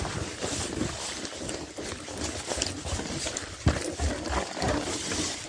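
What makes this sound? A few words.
wind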